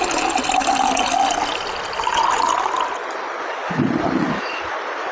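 Orange soda poured from a plastic bottle into a glass, fizzing, its pitch going up as the glass fills, stopping about three seconds in. A short dull knock follows about four seconds in.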